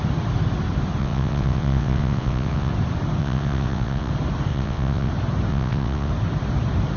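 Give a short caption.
Steady low outdoor rumble with no clear pitch, the kind left by wind on the microphone or distant traffic.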